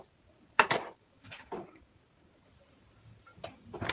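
A few sharp knocks and clicks of cooking utensils handled at an aluminium cooking pot while shredded cabbage is added to a stew. The loudest comes about a second in, and there is a quiet stretch in the middle.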